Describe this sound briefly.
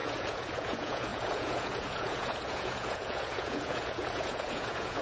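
Small waves lapping and sloshing against a dock, a steady, even watery wash with no pauses.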